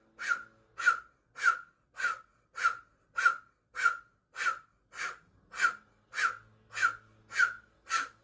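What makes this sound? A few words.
breathing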